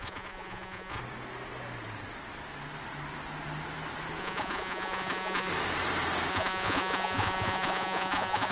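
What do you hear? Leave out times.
Cars passing on a wet road, their tyres hissing on the wet asphalt.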